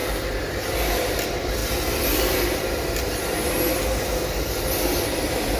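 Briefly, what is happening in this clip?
Electric RC drift car's brushless motor whining up and down in pitch as it is throttled through drifts, with tyre noise on concrete.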